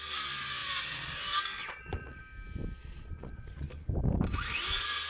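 Cordless DeWalt circular saw cutting through OSB sheathing. It stops about two seconds in, with a brief ringing as the blade winds down. Low rumbling and knocks follow, and the saw starts cutting again near the end.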